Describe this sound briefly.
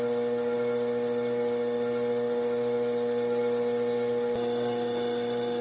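Electric potter's wheel motor running with a steady hum.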